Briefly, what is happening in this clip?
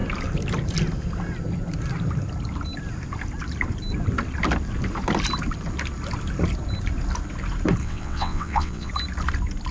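Hobie Outback pedal kayak moving across choppy bay water: water lapping and splashing at the hull, with steady wind rumble on the microphone and scattered small knocks.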